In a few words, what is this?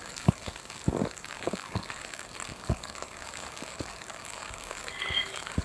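crackles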